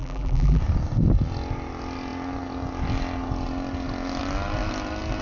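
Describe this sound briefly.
Engine of a radio-controlled aerobatic model plane droning in flight.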